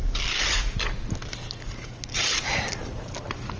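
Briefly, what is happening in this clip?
A small slip of paper being torn by hand.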